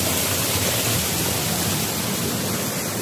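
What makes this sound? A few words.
stream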